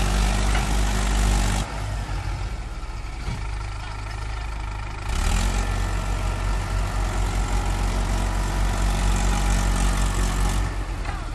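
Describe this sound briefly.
Mahindra Arjun Ultra-1 555 tractor's diesel engine labouring under load as it drags a loaded trailer out of mud, revving up and easing off several times.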